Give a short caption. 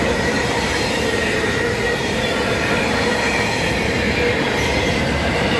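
Enclosed autorack freight cars rolling past close by: a steady rumble and rattle of steel wheels on rail, with a thin steady wheel squeal running under it.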